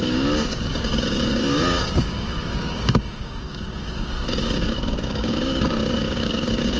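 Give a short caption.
Enduro motorcycle engine on the move, revs climbing and dropping again and again as the rider works the throttle and gears over trail terrain, with occasional knocks and clatter.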